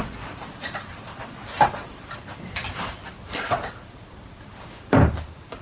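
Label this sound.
darts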